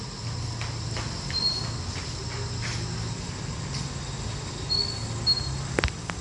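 Steady low hum of the diesel-hauled passenger train idling at the platform, with a few faint high chirps and one sharp knock about five and a half seconds in.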